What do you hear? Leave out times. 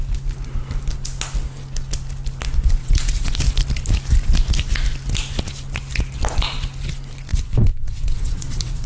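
A soft green squishy toy squeezed and kneaded in the hands right at the microphone: irregular sticky, wet clicks and squelches.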